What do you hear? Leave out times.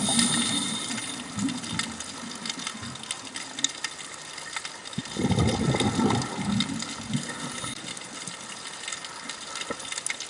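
Scuba diver's breathing through a regulator underwater.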